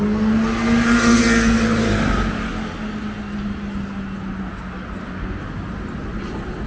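A motor vehicle accelerating past on the street, its engine note rising and loudest about a second in, then fading into the steady rumble of traffic.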